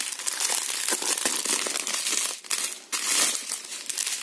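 Clear plastic packaging bags crinkling and crackling irregularly as they are handled and opened, loudest about three seconds in.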